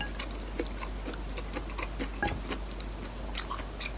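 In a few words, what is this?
person eating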